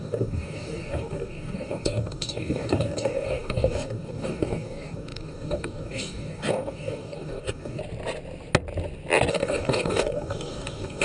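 Steady noise of water and wind around a small fishing boat's deck. About nine seconds in comes a sharp knock, then a few louder thumps and scrapes as the deck-mounted camera is bumped and shifted.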